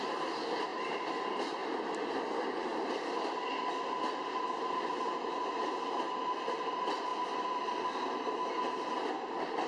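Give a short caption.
R142A subway train pulling out of an underground station and running past the platform, a continuous rumble of wheels on rail.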